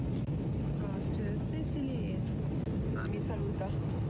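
Loud, steady low rumble of an airliner's passenger cabin, with voices talking softly under the noise.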